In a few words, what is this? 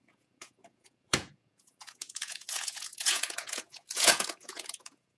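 card pack wrapper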